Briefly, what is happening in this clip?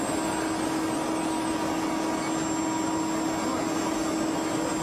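Multi-spindle rotary CNC wood carving machine running while it carves wooden figurines: a steady motor hum with a constant whine over the noise of cutting.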